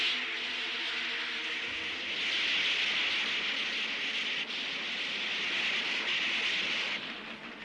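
A steady engine drone under a loud, even hiss. The engine's pitched tone fades out about one and a half seconds in, and the hiss carries on.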